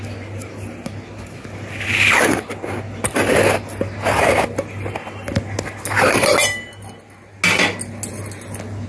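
A dinner plate being moved on a kitchen counter: several short scrapes and rattles, the loudest about one and a half seconds in, over a faint steady hum.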